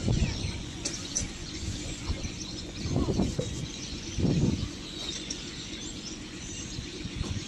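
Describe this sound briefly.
Background birdsong: many small birds chirping steadily, with a few short knocks scattered through.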